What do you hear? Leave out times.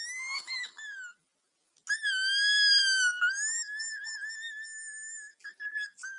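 High-pitched, wavering squeal held in two long notes.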